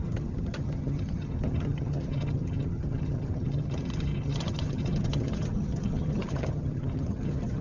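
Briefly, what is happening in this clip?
Inside the cabin of a Jeep driving on a gravel road: steady engine and road rumble, with tyres on the gravel and frequent small rattles and clicks.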